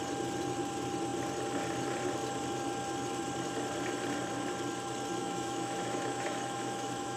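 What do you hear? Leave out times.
Metal lathe running steadily at its slowest speed, 140 RPM, while a 1/2-inch reamer cuts through the bore of a bronze bearing block: an even machine hum with a constant high tone and no chatter.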